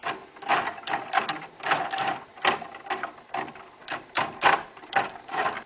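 A rapid, irregular run of small clicks and knocks, about four a second.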